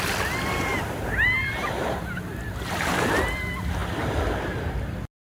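Small waves washing in over sand at the water's edge, swelling twice, with short, arched bird chirps over it and a low wind rumble on the microphone. It cuts off abruptly near the end.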